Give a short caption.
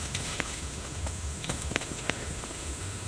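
Charcoal embers crackling under pork ribs grilling over the fire.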